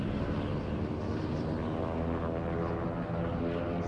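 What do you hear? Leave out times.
An F4U Corsair's Pratt & Whitney R-2800 radial piston engine and propeller making a steady drone as the fighter flies a low pass over a runway.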